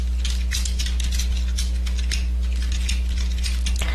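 Typing on a computer keyboard: a run of light, irregular key clicks over a steady low hum.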